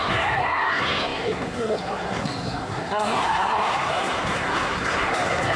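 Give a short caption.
Basketball game in a gym: a ball dribbling on the hardwood floor amid continuous voices of players and spectators calling out and talking, all echoing in the hall.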